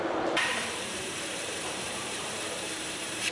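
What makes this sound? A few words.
nutrunner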